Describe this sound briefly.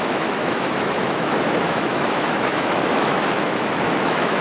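Steady rushing hiss of a Grumman light aircraft's cockpit noise, from the running engine and propeller while taxiing, heard through the headset intercom feed without any distinct engine tone.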